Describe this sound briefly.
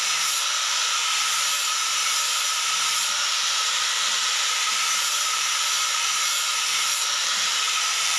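Electric angle grinder running continuously with an abrasive disc pressed against the face of a hardwood slab, sanding it smooth: a steady high motor whine over a hissing grind.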